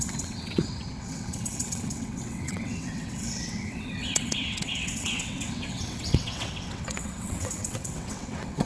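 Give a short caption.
Birds singing and calling at dusk, with chirping insects, over the scattered crackles and pops of a small wood campfire.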